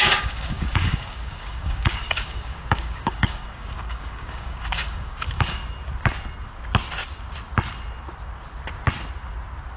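A Molten GB3800 rubber basketball hits the hoop with a short rattling crash right at the start. It then bounces sharply on an asphalt court about nine times at irregular intervals while it is gathered and dribbled.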